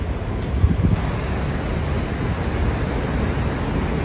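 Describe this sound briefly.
Busy city ambience in a series of short cuts, dominated by the low rumble of road traffic.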